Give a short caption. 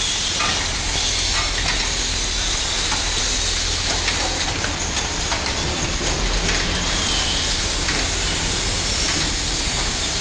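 Automated production-line machinery running: a steady hiss over a low hum, with frequent irregular clicks and clatter of moving parts.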